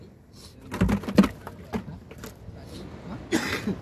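Knocks and thuds of fish and a plastic bucket being handled in a wooden boat's fish hold: a sharp knock at the start and a cluster of knocks about a second in, with brief voices.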